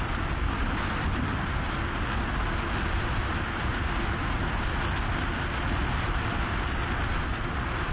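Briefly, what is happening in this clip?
Steady wind rush on the microphone mixed with tyre and road noise from a vehicle moving downhill on wet asphalt.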